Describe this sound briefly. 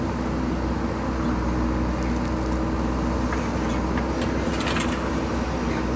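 JCB 3DX backhoe loader's diesel engine running steadily under load as the backhoe arm digs and swings, with a few short sharp clanks from the bucket and ballast now and then.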